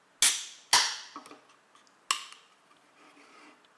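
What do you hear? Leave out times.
Aluminium drink can cracked open by its pull tab.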